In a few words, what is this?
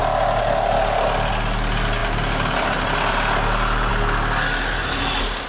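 reciprocating saw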